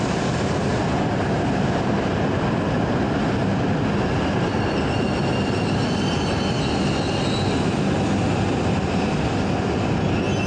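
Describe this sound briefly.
An H5 series and E6 series Shinkansen set, coupled together, pulls into the platform with a steady rumble of wheels and running gear that slowly grows.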